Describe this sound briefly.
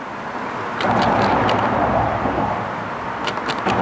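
Road traffic passing.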